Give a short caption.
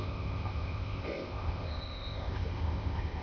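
Sotetsu 20000 series electric commuter train heard from inside the driver's cab underground: a steady low rumble, with thin whining tones that drift slowly in pitch.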